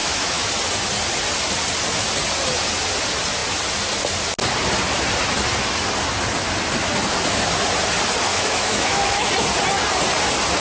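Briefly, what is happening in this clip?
Steady, loud rushing roar of a waterfall's falling water.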